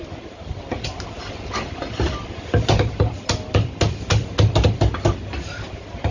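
Chinese cleaver chopping a cooked Tsamkong chicken on a thick round wooden chopping block, each stroke a sharp knock with a dull thud from the block. A few spaced chops come first, then from about three seconds in a quick steady run of about three or four chops a second.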